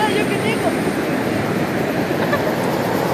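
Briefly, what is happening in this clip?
Steady outdoor rush of river water and wind.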